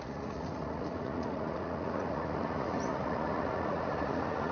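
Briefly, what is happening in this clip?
Pickup truck running and rolling slowly over rough yard ground, heard from inside the cab as a loud, steady mix of engine and driving noise.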